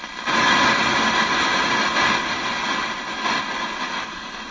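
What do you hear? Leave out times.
Radio static from a newly installed PCCM+ head unit, hissing through the car's stock speakers.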